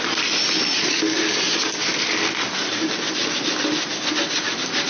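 Quick rubbing strokes of a wipe along the edge of a speaker panel's frame, cleaning conductive Licron coating off with alcohol; the strokes grow fainter after the first half, with one light knock about a second in.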